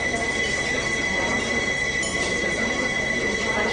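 Steady hiss and low hum with a constant high-pitched whine running through it, the background noise of an old VHS recording of a TV broadcast, with no speech.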